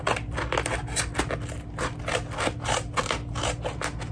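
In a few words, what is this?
scissors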